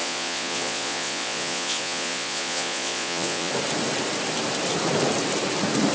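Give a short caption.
Thunderstorm: rain falling steadily as a constant hiss, with rolls of thunder rumbling in a few times.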